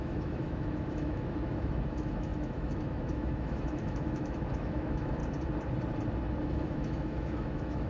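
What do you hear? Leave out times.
Mercedes-Benz Citaro O530 bus heard from on board, its diesel engine and drivetrain running steadily under way with a steady drone and whine and faint rattles.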